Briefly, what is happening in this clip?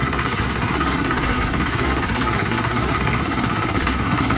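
Petrol engine of a portable irrigation water pump running steadily.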